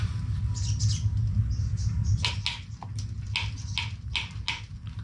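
Wire mesh being handled, with a run of sharp metallic clicks and rattles in the middle, over a low steady hum.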